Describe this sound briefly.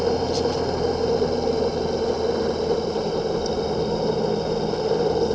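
Motorcycle engine running steadily while under way.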